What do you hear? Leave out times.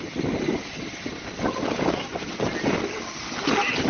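Jeep Wrangler Rubicon's engine running at low speed as it crawls over rock ledges, with indistinct voices now and then.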